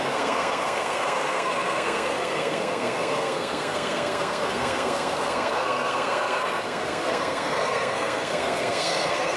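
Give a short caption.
Radio-controlled model trucks and machines running on their electric drives, making a steady whine of motors and gearboxes whose pitch wavers up and down with speed.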